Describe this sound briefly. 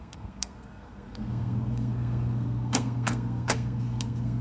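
Juki LK1900B bar-tacking sewing machine stitching a box pattern through a leather belt tab.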